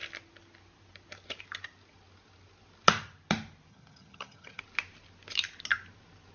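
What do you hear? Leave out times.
A run of sharp clicks and knocks.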